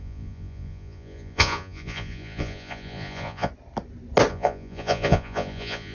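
Plastic DVD keep case being closed and handled: a scatter of sharp clicks and taps, the loudest about four seconds in.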